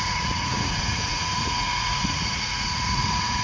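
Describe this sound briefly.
A steady machine-like drone with several constant high whining tones, over a low rumble that rises and falls like wind on the microphone; a few faint clicks.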